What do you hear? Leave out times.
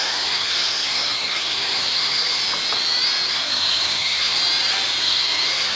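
Holy Stone HS110 quadcopter's motors and propellers whining in flight, the pitch wavering up and down with the throttle.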